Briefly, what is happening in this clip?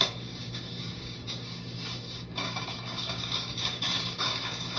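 Plastic snack wrappers and paper bags rustling and crinkling as they are handled, with frequent sharp crackles, over a low steady hum.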